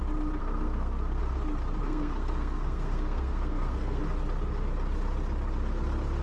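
Belarus MTZ-82 tractor's four-cylinder diesel engine running steadily while the tractor is driven, heard from inside the cab.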